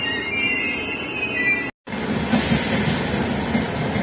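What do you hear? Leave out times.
Express passenger train running, heard from on board: a steady rumble of wheels on rails.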